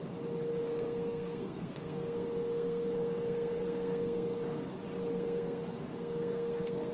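Steady cabin noise of an Embraer E175 regional jet taxiing on its two CF34 turbofans: a constant whine over a broad rumble, heard from inside the cabin.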